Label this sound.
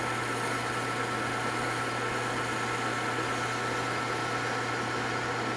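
metal lathe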